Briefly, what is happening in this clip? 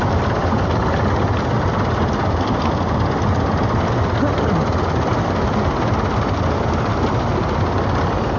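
Stone crusher machine running steadily while crushing rock, a continuous grinding with many small irregular cracks and knocks.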